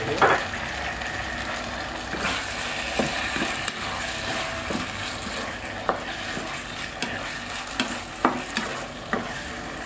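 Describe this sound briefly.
Chicken, bok choy and rice noodles sizzling in a hot wok, the sauce water just added, while a wooden spatula stirs fast and clicks against the pan now and then.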